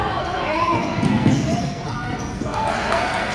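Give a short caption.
Basketball game in a school gym: a ball bouncing on the hardwood court, with scattered shouting voices of players and spectators, all echoing in the large hall.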